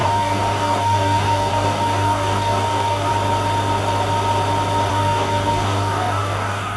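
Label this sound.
water pump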